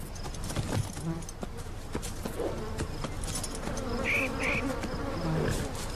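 Outdoor field ambience of insects buzzing steadily, with scattered clicks and rustles of someone moving through grass and two short high chirps about two-thirds of the way through.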